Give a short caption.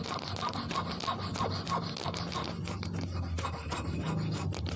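Fine sandpaper rubbed rapidly back and forth on the point of a brass wire being shaped into an eel-fishing hook: a quick, continuous rasping.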